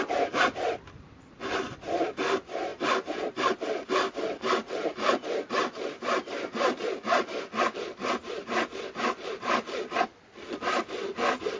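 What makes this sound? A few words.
handsaw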